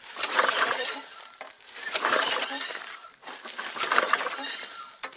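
Briggs & Stratton lawn mower engine being pull-started cold after having been seized: three pulls of the recoil starter cord, about two seconds apart, each a sharp rasping whirr that fades away, and the engine does not catch.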